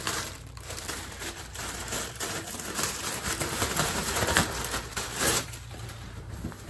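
Clear plastic poly bag crinkling and rustling in irregular bursts as it is handled and opened to take out a T-shirt, busiest from about two seconds in until about five seconds in.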